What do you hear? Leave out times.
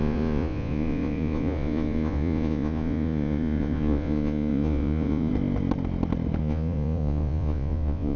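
Honda XR250 Tornado's single-cylinder four-stroke engine through an aftermarket Belparts Classic exhaust, heard from the rider's seat while riding at speed. The engine note rises and drops several times with throttle and gear changes.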